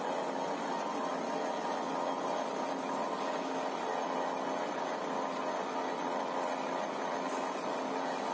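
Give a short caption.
Old metal-turning lathe running steadily, its four-jaw chuck spinning a metal workpiece, a continuous mechanical din with a rubbing, sawing-like edge.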